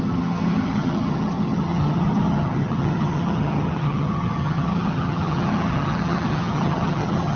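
Car engine and tyre noise heard from inside the cabin as the car drives slowly forward: a steady low hum.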